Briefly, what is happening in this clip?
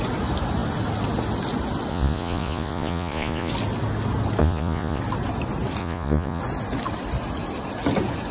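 Kayak paddling on calm water.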